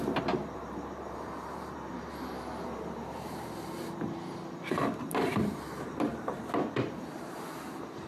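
Light clicks and knocks from a hand handling the plastic body and crank handle of a Sun-Mar Compact composting toilet, coming as a quick cluster of about half a dozen between four and a half and six and a half seconds in, over a faint hush.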